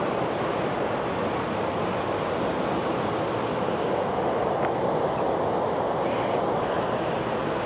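Steady rushing background noise with no speech, even throughout.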